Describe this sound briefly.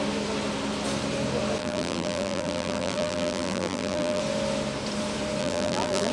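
Engine of a self-loading concrete mixer running with a steady hum while it discharges concrete down its chute, with people's voices in the background.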